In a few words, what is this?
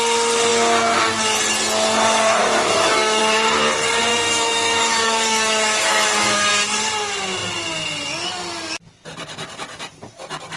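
router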